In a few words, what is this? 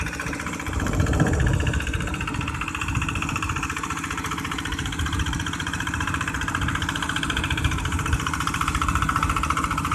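tractor engine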